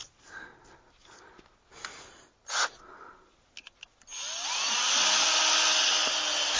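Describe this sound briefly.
A few light clicks.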